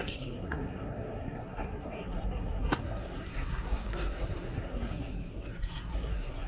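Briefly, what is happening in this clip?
Busy airport terminal hall ambience: a steady background hum with scattered voices of passing travellers and light ticks.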